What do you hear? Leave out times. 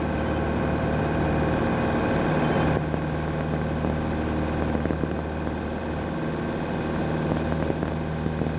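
Grumman AA-5A Cheetah's four-cylinder Lycoming engine and propeller at takeoff power, heard from inside the cabin: a steady engine drone.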